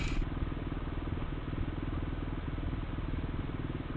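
Motocross bike engine idling steadily, with an even low putter of firing pulses.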